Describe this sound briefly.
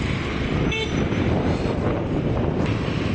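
Scooter ride through town traffic: steady wind and road rumble on the microphone.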